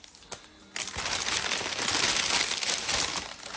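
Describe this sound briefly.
Plastic packaging crinkling and rustling as it is handled. It starts with a few small clicks and taps.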